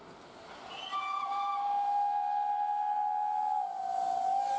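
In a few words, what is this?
train horn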